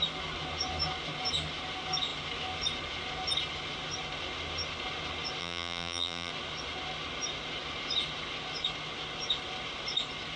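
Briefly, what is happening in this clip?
Home heat-gun coffee roaster running: a steady rush of hot air from the heat gun.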